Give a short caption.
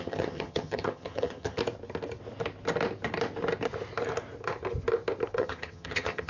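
Hand screwdriver driving T15 screws into a plastic motor casing: a run of small, irregular clicks and scrapes of the bit and screws against the plastic.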